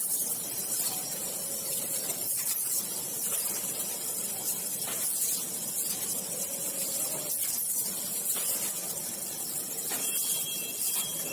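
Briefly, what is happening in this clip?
Automatic paperboard box-making machine running: a steady mechanical din with a hiss and occasional faint knocks.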